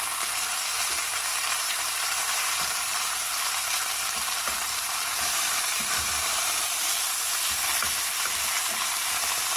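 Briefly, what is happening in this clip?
Marinated chicken leg quarters sizzling as they brown in a stainless steel pot over medium heat, with a few scrapes and knocks of a silicone spatula.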